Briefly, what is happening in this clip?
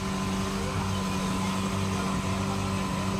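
Longtail boat engine running steadily at an unchanging pitch, a constant hum.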